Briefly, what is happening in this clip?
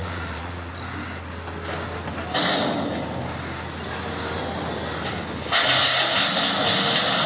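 Heavy diesel engines of an excavator and a Volvo A45G articulated dump truck running with a steady low hum.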